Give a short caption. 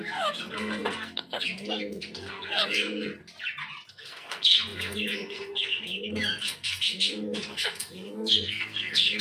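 Aviary birds chirping and squawking in many quick, high calls.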